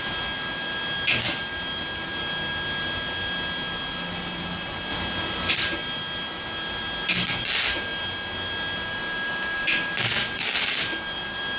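Wire-feed (MIG) welder laying short tack welds on a steel exhaust pipe: several brief crackling bursts, each well under a second, with a cluster of them near the end.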